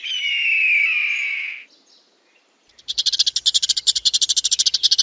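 A hawk's single long scream, falling in pitch over about two seconds. After a pause of about a second, a chipmunk gives a fast, high run of chipping calls that keeps going.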